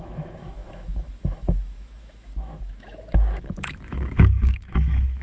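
Muffled knocks, clicks and water sloshing heard through an underwater camera's housing. It becomes louder and heavier about three and a half seconds in, as the camera is hauled up to the lake surface.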